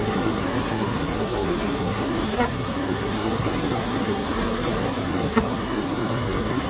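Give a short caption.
Steady in-car noise from a car on a snowy road.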